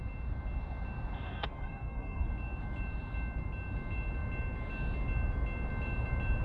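Union Pacific diesel locomotive leading a freight train, approaching slowly, its low engine rumble growing louder, with a faint steady high whine over it. A single short knock comes about one and a half seconds in.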